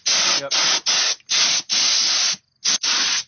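Compressed-air spray gun spraying in about eight short bursts with brief gaps, as the trigger is pulled and released.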